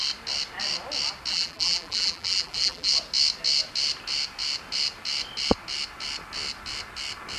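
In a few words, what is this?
insect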